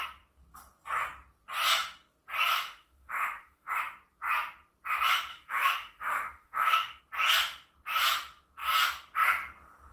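A poksay hongkong laughingthrush gives a long run of about fifteen harsh, loud calls, roughly one and a half a second. They stop near the end, leaving a faint steady hum.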